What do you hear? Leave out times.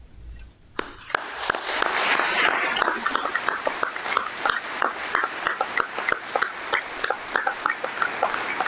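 Audience applauding.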